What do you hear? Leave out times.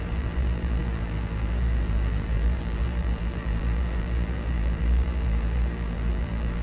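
Aquarium canister filter running steadily, drawing surface water in through a multi-surface skimmer intake: a constant low hum.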